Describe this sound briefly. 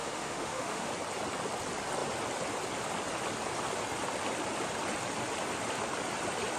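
Mountain stream rushing steadily, running high after days of rain.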